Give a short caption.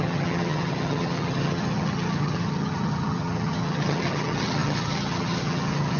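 Pickup truck driving, heard as a low engine and road rumble inside the cab.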